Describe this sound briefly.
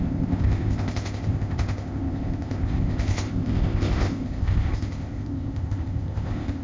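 Alexander Dennis Trident 2 / Enviro 400 double-decker bus's diesel engine running under way, heard from inside the lower-deck saloon.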